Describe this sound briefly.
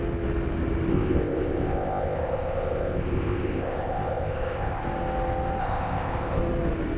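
BMW S1000RR inline-four motorcycle engine under way, its note climbing and dropping again and again with the throttle and gear changes. Heavy wind and road noise lies under it on the bike-mounted microphone.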